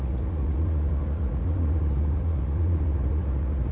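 Inside the cabin of a moving 2017 Mazda MX-5: its 2.0-litre four-cylinder engine runs at a steady cruise under a strong, even low drone of engine and road noise.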